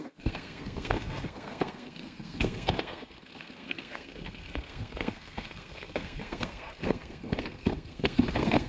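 Mountain bike running downhill on a wet, muddy, rooty trail, with a steady rush of tyres through mud and leaves and frequent knocks and rattles as the bike bounces over roots. Picked up by the rider's on-board action camera.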